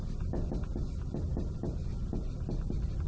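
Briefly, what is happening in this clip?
Marker writing on a whiteboard.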